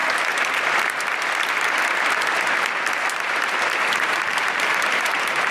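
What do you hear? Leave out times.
A large audience applauding, many hands clapping steadily without a break.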